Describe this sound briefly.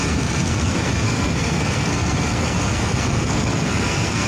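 Steady low rumble of a vehicle's engine and road noise while driving along at a constant pace.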